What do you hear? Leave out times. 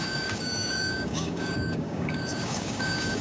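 Vehicle reversing warning beeps.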